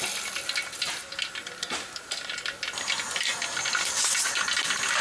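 Mustard seeds popping in hot coconut oil in a large cooking pan: faint, scattered crackles that come more often and a little louder in the second half, as the oil reaches tempering heat.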